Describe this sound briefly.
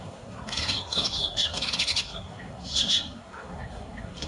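Oriental magpie-robin calling.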